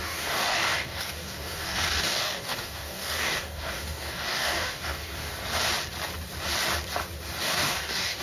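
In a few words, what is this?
sponge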